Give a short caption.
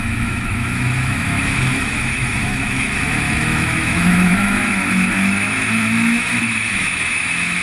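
Car engine running hard at speed on a race lap, with a steady rush of wind and road noise.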